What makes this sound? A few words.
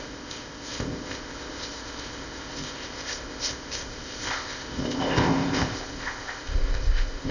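pastry brush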